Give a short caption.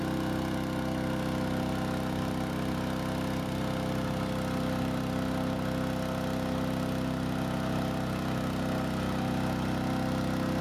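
Small engine-driven inflator fan running steadily at constant speed, blowing cold air into a hot-air balloon envelope during cold inflation.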